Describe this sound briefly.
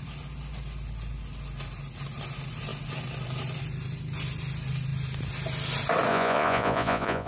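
A plastic bag rustles as it is opened.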